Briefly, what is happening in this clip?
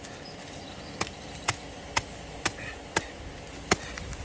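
A hand-held rock striking a husked coconut on concrete to split it open.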